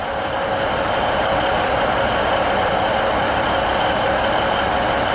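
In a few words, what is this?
diesel railcar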